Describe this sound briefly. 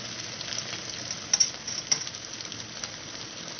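Batter-coated cauliflower florets deep-frying in hot oil in a wok.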